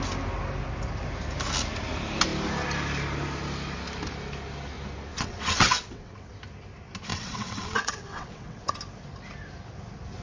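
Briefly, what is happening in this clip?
Metal clinks, taps and scraping from hand work on a water pump's metal parts, with a few sharp knocks.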